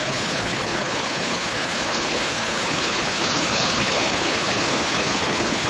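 Steady drone of small fishing boats' outboard motors on the water, mixed with a continuous wash of surf.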